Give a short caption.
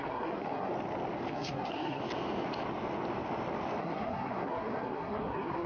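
Skeeter ZX190 bass boat's outboard motor running at speed as the boat planes past, with the rush of its hull through the chop. The sound is a steady rushing noise with a few sharp ticks scattered through it.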